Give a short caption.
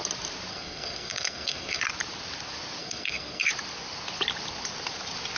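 Goose eggs being cracked open and tipped into a hollowed-out gourd: scattered sharp taps and cracks of the shells, with a few short scrapes.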